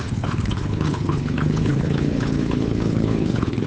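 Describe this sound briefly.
Hooves of the horse pulling a kalesa clip-clopping steadily on the street.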